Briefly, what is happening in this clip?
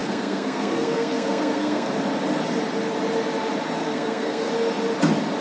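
Steam ironing machine running with a steady whir, and a hum at one pitch that comes and goes.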